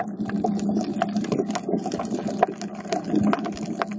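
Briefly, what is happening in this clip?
Underwater sound picked up by a submerged phone: a steady, muffled low rumble of moving water with many irregular sharp clicks and crackles.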